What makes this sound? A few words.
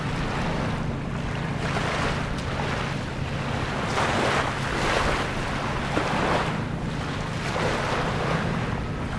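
waves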